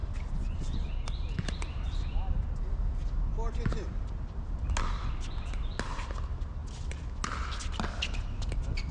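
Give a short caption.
Pickleball paddles hitting the hard plastic ball: a string of sharp, irregularly spaced pops from the rally and from games on neighbouring courts.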